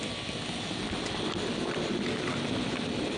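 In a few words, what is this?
model train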